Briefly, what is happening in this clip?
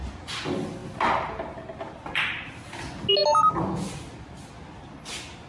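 Pool balls clacking on a billiard table in a room with some echo.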